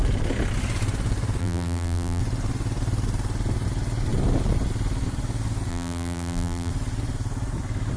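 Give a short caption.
Motorcycle engine running steadily as a low, continuous drone while riding along a mountain road.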